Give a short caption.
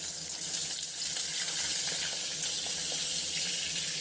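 A turmeric-coated fish head frying in hot oil in an iron wok.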